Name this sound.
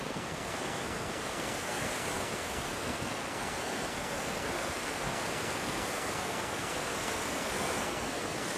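ocean surf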